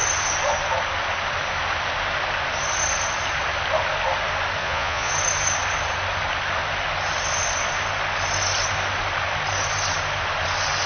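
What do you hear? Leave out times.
River water rushing steadily.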